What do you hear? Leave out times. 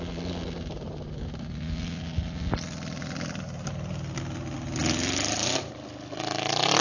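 Homemade quad bike with a Yamaha YZF1000R Thunderace inline-four engine, revving hard in repeated bursts as it is ridden across loose dirt. The pitch climbs and falls again and again, with several loud sharp peaks. The rear wheels spin in the dirt under the power.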